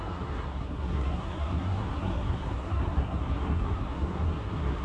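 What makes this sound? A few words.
background noise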